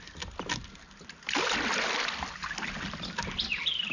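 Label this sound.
splash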